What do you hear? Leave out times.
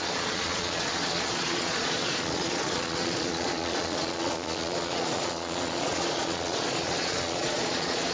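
Plastering machine's spray lance hissing steadily as compressed air blows wet gypsum plaster onto a wall, with the machine's pump running under it.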